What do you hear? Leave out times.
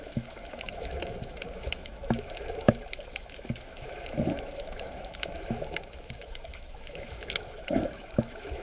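Water sloshing and gurgling around a snorkeler.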